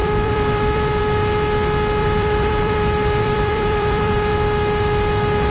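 Steady whine of a Mini Drak flying wing's electric motor and pusher propeller holding one constant pitch in flight, heard from the onboard camera over a rough rumble of wind rushing past it.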